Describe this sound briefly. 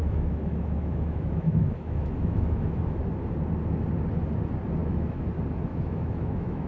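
Volkswagen Transporter T6 van driving at a steady pace, heard from inside the cabin: a steady low engine and road rumble.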